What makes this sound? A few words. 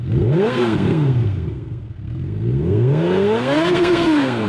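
motorcycle exhaust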